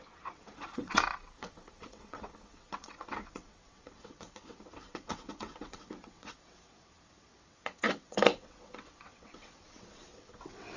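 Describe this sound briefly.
Scattered clicks and taps of a small screwdriver and fingers working the mounting screws of a clear acrylic CPU water block on a motherboard, with a few louder knocks along the way.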